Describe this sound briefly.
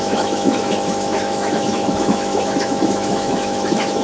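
Aquarium pump running with a steady hum of several tones, over constant water noise sprinkled with small ticks.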